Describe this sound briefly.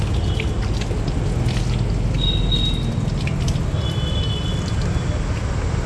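Water running from an outdoor tap over hands being rubbed and washed, splashing onto concrete, over a steady low background noise.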